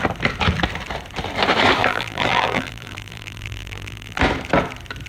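Cardboard toy packaging being handled and pulled open where it is taped: a run of crackles and snaps, loudest about one and a half seconds in, then two sharp clicks near the end.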